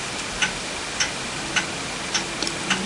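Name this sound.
ticking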